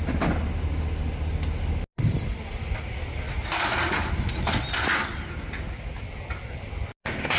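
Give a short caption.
Steady low mechanical hum, with scattered knocks and clunks as frozen bagged chickens are handled and loaded.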